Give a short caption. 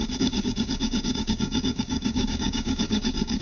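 Rapid back-and-forth rasping of a small fine-toothed metal-working blade against a copper wire held in a bench vise.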